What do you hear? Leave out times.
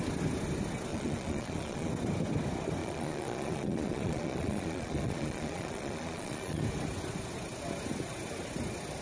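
Steady mechanical running noise at a self-service car wash bay, with uneven low rustle as a car is scrubbed with the foam brush.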